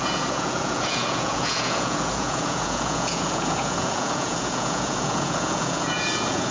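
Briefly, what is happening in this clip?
Industrial polishing machine running through a working cycle: a steady mechanical running noise with several loud hissing bursts.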